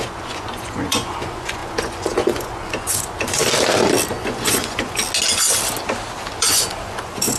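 Hand ratchet wrench clicking in short bursts as the bolts of a new front wheel hub bearing are cranked on, with scattered clinks of metal tools. The longest run of ratcheting comes about three and a half seconds in.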